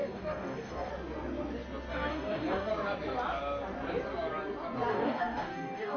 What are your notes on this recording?
Tea and chocolate cake for $17, hmm, tourism has indeed fucked Iceland up these days! Waiting for Palli to show up for our first f2f convo in the 20 years of knowing each other! Networking!